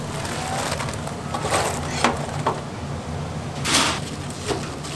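Crisp scrapes and crackles of freshly fried dumplings being pushed about in a wire frying strainer, a few short ones scattered through, over a steady low hum.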